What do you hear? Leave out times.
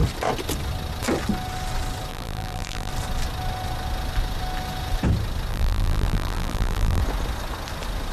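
Car door unlatching with a few clicks and knocks.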